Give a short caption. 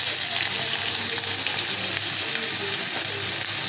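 Hot oil sizzling steadily in a kadai as a tempering of mustard seeds, cumin, green chilli, ginger and curry leaves fries in it.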